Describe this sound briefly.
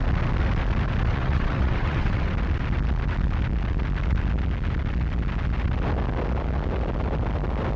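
Harsh noise wall recording: a dense, unchanging mass of static noise with heavy low-end rumble.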